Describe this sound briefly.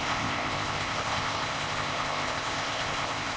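Vintage tractor engines, among them a Massey Ferguson 35's, running steadily while pulling mounted ploughs through stubble.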